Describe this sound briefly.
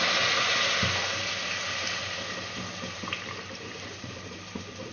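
Tamarind juice poured into a steel pot of hot spiced oil and sambar powder, sizzling hard as it hits.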